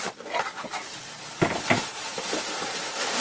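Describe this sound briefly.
Cardboard shipping box torn open by hand: a few sharp ripping sounds as the sealed flaps come apart.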